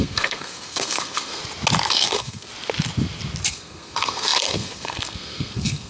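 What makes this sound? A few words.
kettle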